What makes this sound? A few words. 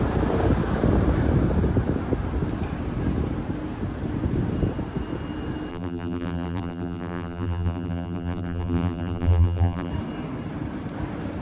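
engine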